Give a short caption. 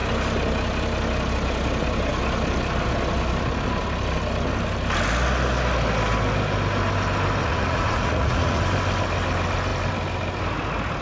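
Massey Ferguson 399 tractor's six-cylinder diesel engine running steadily.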